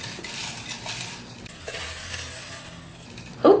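Folded paper slips stirred by hand in a glass bowl, rustling with light ticks of paper and fingers against the glass, quieter after the first couple of seconds. A short "oh" near the end.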